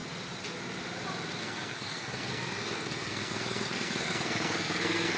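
A small engine running, growing louder to a peak about four and a half seconds in and then easing off a little.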